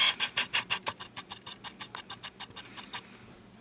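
Small plastic Lego pieces clicking and clattering as they are handled: a rapid run of sharp clicks, about ten a second, that fades away about three seconds in.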